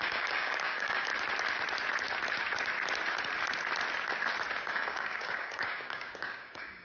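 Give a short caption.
Audience applauding an announced prize winner.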